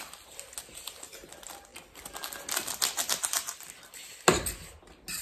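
Small plastic sachets being torn open and shaken out, a quick run of crinkling, crackling clicks, then a sharp knock about four and a half seconds in.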